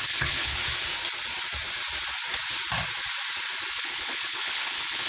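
Minced meat with grated carrot and onion sizzling steadily as it sautés in a frying pan. A wooden spatula knocks and scrapes against the pan a couple of times in the first half-second while stirring, then the pan just sizzles.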